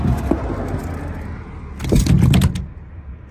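A live crappie flopping on a wet deck: a few scattered slaps and knocks, then a louder flurry of thumps about two seconds in.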